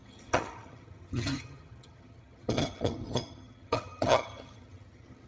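Kitchenware knocking and clinking as dishes and pans are set down and moved on a counter: about seven separate knocks, most of them between two and a half and four and a half seconds in.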